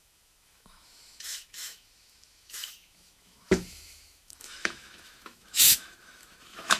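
Short hisses of a WD-40 aerosol sprayed through a lawnmower carburettor's slow-running jet to clear it, then a thump as the can is set down. Near the end come short blasts of compressed air from an air blow gun, the loudest about five and a half seconds in.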